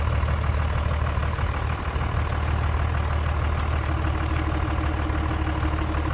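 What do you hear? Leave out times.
Renault Midlum 4x4 truck's diesel engine idling steadily.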